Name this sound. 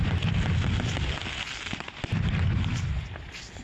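fireworks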